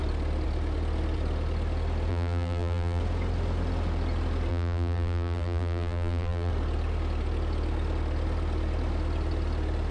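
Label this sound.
tractor engine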